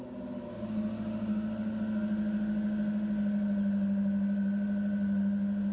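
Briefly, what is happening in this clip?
Koenigsegg CC850's twin-turbo V8 cold-started.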